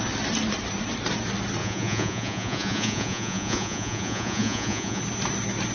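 Semi-automatic bread bag clip machine running with a steady motor hum, with sharp clicks at uneven intervals of about a second as it snaps clips onto bag necks.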